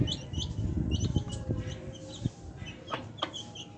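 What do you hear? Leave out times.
Chickens feeding: a hen clucking and chicks peeping, with many short sharp ticks of beaks pecking on concrete.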